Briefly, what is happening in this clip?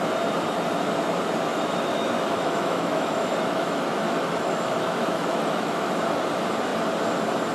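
Orenda OTF-3 industrial gas turbine, burning propane, running steadily at about 5,980 rpm. It starts as a high hiss with a thin steady whine.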